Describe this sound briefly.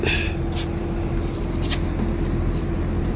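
Lloyd inverter split AC outdoor unit running with a steady hum while a hex key clicks against its brass service valve.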